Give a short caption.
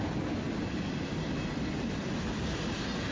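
Freight cars of a mixed freight train rolling past at close range.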